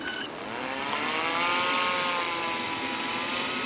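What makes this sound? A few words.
model aircraft motor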